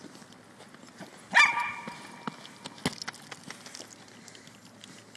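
Jack Russell terrier giving a single sharp bark about one and a half seconds in, followed by a few light taps.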